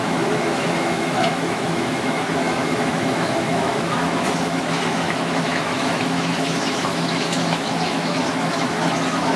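Floured pieces deep-frying in hot oil in a cast iron pan: a steady sizzle. Crackling and popping thicken from about halfway through.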